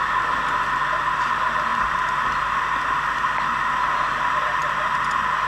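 A steady hiss, with a single faint click of metal knitting needles about three and a half seconds in.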